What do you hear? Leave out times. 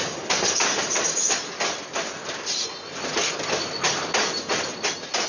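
Tank wagons of a metre-gauge freight train rolling past close by: a continuous clatter of steel wheels over rail joints, with a dense run of clicks and knocks that swells and eases as the wagons go by.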